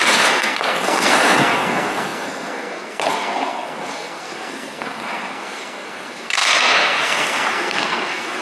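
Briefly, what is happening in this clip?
Hockey goalie's skate blades scraping across the ice in repeated pushes and hard stops. Each is a sudden hiss of shaved ice that fades out.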